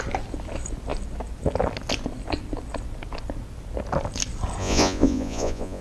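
Close-up mouth sounds of a person eating soft strawberry mille crepe cake with cream: irregular wet smacks and chewing, with a louder run of smacking as a big bite is taken about four seconds in.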